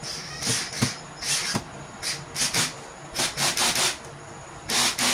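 Screwdriver driving a screw into a particleboard cabinet panel: a run of short scraping rasps at uneven intervals, the loudest pair near the end.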